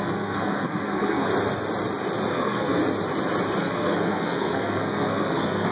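Steady rushing hiss of spraying water at an automatic car wash.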